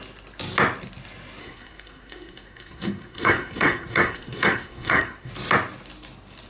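Kitchen knife chopping red onion on a bamboo cutting board: sharp separate knocks of the blade on the board, a few at first, then after a short pause a quick run of about six strokes, then two more spaced out.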